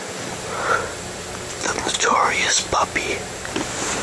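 A person whispering a few words, about two seconds in.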